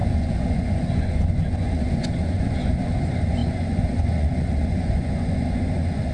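Boeing 737-800's CFM56 engines at taxi power, heard inside the passenger cabin: a steady low rumble with no change in pitch.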